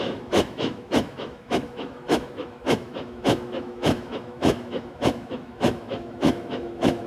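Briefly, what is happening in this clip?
A woman doing Kundalini yoga breath of fire: quick, forceful breaths through the nose, each exhale pumped out by pulling in the belly.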